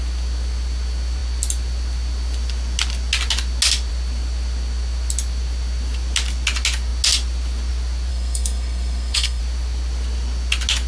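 Computer keyboard keys tapped in quick groups of three or four, with single clicks between, faint over a steady low hum: the keystrokes of typing a 16-inch spacing (Ctrl, 1, 6, Enter) and mouse clicks placing each copied truss.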